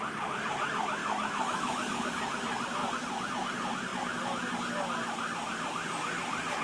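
Fire engine siren on a fast yelp, rising and falling about three times a second, heard from inside the cab over the steady drone of the truck's engine.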